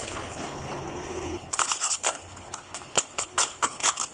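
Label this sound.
colander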